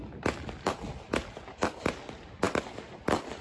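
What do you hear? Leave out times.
A 36-shot consumer firework cake firing its shots in quick succession.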